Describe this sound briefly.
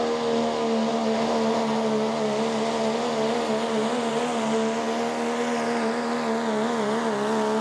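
Diesel pickup truck pulling a weight-transfer sled, its Cummins inline-six run hard at high, nearly steady revs under full load, the engine note wavering slightly as the load changes.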